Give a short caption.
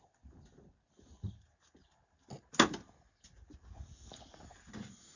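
Irregular knocks and rustling of cut tree logs being handled, with a few loud sharp knocks, and footsteps.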